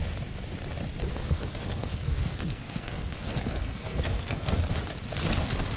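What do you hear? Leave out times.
Wind and rain hitting a tent from inside during a night storm: a heavy, gusting low rumble of wind against the fabric, with frequent sharp patters and rattles.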